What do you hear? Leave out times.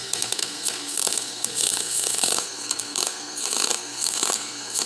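MIG welding arc crackling and hissing on sheet steel, with frequent sharp pops and spatter, over a faint steady hum.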